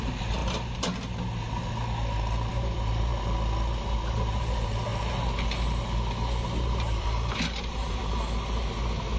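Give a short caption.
Heavy diesel engine of a working backhoe loader running steadily with a low, even rumble.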